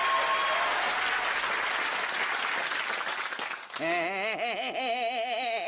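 Studio audience applauding steadily. About four seconds in, the applause cuts off and a short pitched sound with a wavering, vibrato-like pitch takes over for about two seconds, then stops abruptly.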